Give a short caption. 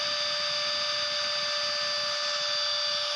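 CNC router spindle running at speed with a steady high whine while its engraving bit cuts a logo into a thin metal sheet.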